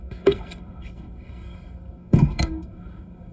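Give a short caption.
Sharp metallic clicks and knocks from brass water-strainer fittings being handled.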